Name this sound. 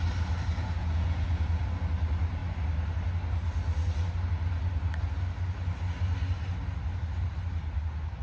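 freight train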